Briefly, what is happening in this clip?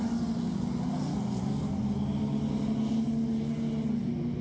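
Several speedway race car engines running hard together on a dirt track, their revs rising and falling through the turns.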